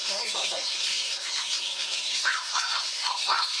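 Caged birds chattering continuously, with a quick run of short high squeaks about two and a half seconds in. A brief voice-like sound is heard right at the start.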